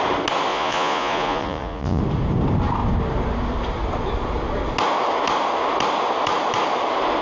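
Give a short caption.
Pistol shots fired in quick strings of rapid shots, with short pauses between strings as the shooter moves between firing positions. The shots ring sharply off the hard walls of an indoor range.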